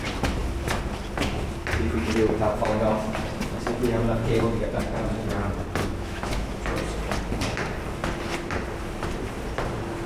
Maribor, Kibla
on the way to the roof, in order to mount an antenna for a temporary pirate radio station during kiblix festival
Maribor, Slovenia, 18 November 2011